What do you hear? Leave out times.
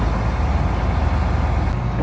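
Excavator's diesel engine idling steadily while its hydraulic breaker is being changed, with a few sharp metal knocks from work on the attachment's mounting pins.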